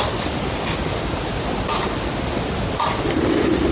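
Sharp plastic clicks as gloved hands handle an Elgato Facecam MK2 webcam and its clip mount: a faint click right at the start, then two louder ones about two and three seconds in. A soft rustle of knit gloves follows the last click.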